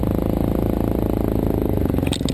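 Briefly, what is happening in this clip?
Quad bike (ATV) engines running at low trail speed, the nearest one loud, its pitch rising and falling with the throttle.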